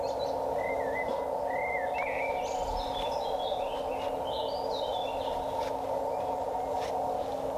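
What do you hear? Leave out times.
Amateur radio transceiver receiving the QO-100 satellite downlink in SSB: receiver hiss with several faint steady tones, the beacons coming in weakly.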